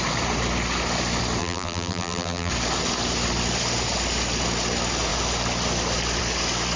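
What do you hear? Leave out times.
Ranger Tug R21EC motorboat underway: its engine running at a steady speed under a constant rush of water and wind.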